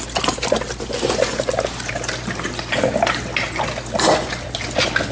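Shar-Pei dogs licking and smacking at peanut butter on a spoon: faint, irregular wet tongue clicks and lip smacks, with one louder smack about four seconds in.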